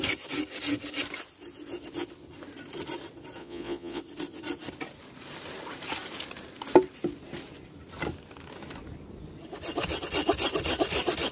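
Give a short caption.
Silky Outback BigBoy folding saw cutting through deadfall branch wood: quick back-and-forth strokes in several runs with short pauses.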